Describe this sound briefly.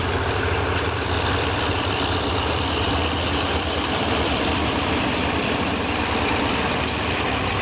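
Diesel-electric GEA-class locomotive and its passenger coaches arriving at a station.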